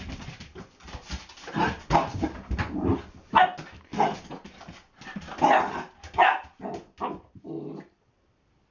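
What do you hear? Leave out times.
A puppy barking in runs of short, sharp barks.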